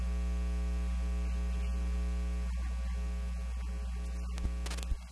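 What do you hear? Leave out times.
Steady electrical mains hum with a ladder of overtones on the audio line.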